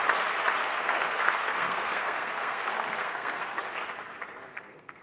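Audience applauding, a dense patter of many hands clapping that dies away over the last second or two.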